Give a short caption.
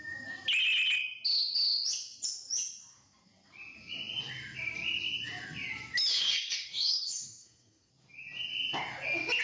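Orange-headed thrush singing.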